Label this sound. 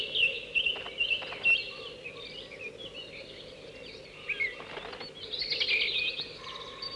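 chickadee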